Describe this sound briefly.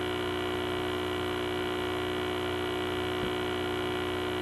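Steady electrical mains hum and buzz, a set of fixed tones that never changes.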